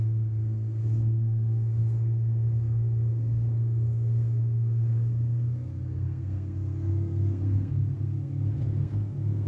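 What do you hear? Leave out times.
Boston Whaler motorboat's engine running under way, a loud steady deep drone.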